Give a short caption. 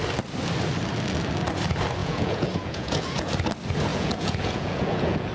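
Fireworks display: shell bursts banging in quick, irregular succession over a steady hiss.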